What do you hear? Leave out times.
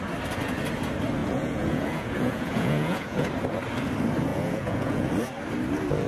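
Several enduro dirt bike engines revving, their pitch rising and falling with the throttle as the bikes pick through a rock section.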